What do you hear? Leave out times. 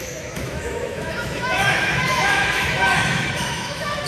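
A basketball bouncing on a hardwood gym floor during play, with voices of players and spectators throughout, echoing in a large gym.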